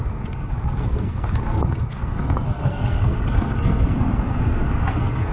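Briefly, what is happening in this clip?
Riding noise of a YUME X7 electric scooter on a paved path: a steady low rumble of wind on the microphone and tyres on asphalt.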